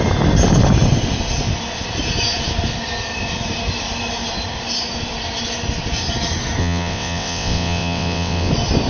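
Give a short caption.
Freight train wagons rolling past on a sharp curve.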